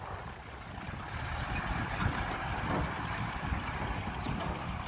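Diesel engine of a Hyundai dump truck running, a steady, uneven low rumble.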